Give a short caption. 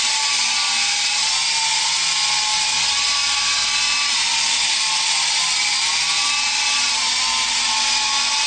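Electric motors and rotor blades of a T-34 RC helicopter in hover, a steady high whine whose pitch wavers up and down as the throttle is worked.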